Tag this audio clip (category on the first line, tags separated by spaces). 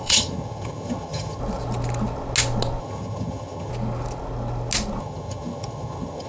Sound effects > Objects / House appliances
foley medium Blue-brand twig snap Blue-Snowball